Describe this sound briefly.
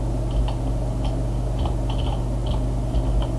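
Computer keyboard being typed on in runs of quick keystrokes with short pauses, over a steady low hum.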